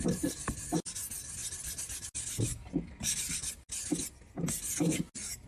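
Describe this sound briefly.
A small belt grinder runs with a steady hum while a steel paint scraper is held to its belt.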